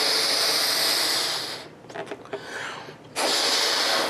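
A balloon being blown up by mouth: two long breaths blown into it, the first lasting until nearly two seconds in, the second starting a little past three seconds and lasting about a second, with a short pause between.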